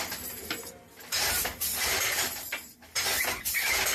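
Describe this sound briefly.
Wooden handloom with a jacquard harness clattering as it is worked.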